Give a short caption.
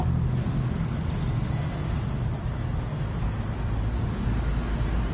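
Steady low rumble of passing road traffic, with a few sharp clicks and knocks from cups and a spoon being handled.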